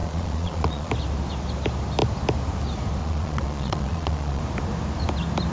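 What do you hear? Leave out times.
A stylus tip tapping and sliding on an iPad's glass screen during handwriting: light, irregular clicks with a few faint squeaks, over a steady low hum.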